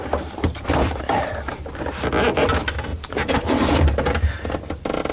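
Refrigerator ice maker assembly being slid back along its plastic rails into the freezer compartment: faint plastic rubbing and scraping, with a few sharp clicks and knocks, one about half a second in and another about three and a half seconds in.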